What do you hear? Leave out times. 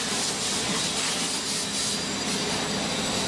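Plastic injection moulding machinery running with a steady hum and hiss, with a few sharp clacks of hard plastic parts being handled.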